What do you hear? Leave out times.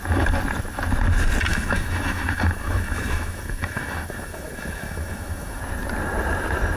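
Rider sliding and scraping through deep snow.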